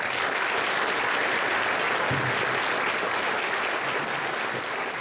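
Audience applause breaking out all at once at the end of a choral piece, then slowly tapering off.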